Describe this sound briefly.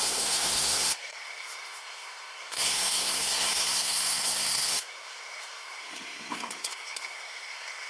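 MIG welder arc crackling and sizzling on a steel bracket in two runs.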